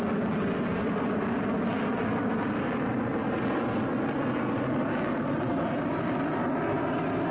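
Lockheed TF-104 Starfighter's General Electric J79 turbojet howling in a loud, steady flypast.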